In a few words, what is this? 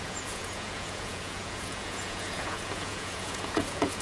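insect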